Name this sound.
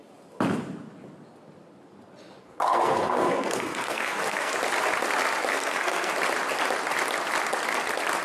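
bowling strike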